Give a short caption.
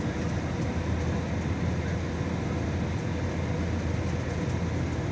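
Cabin noise of an Airbus A320-family airliner on final approach, heard from a window seat over the wing: the jet engines and rushing air make a steady, even rumble with a faint steady hum in it.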